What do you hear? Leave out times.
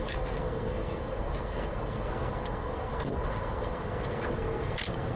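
Steady background hum with a constant tone, over which come scattered light ticks and taps of a puppy moving about a wooden deck among plastic chairs.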